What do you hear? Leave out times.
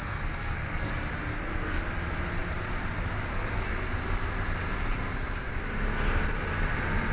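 Engine and road rumble of a coach bus heard from inside the passenger cabin, steady and low.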